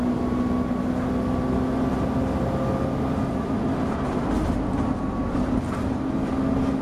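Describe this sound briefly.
Dennis Dart SLF bus with Alexander Enviro 200 body heard from inside, driven hard: the engine runs steadily under load with a whine that rises and falls in pitch several times, over constant road noise.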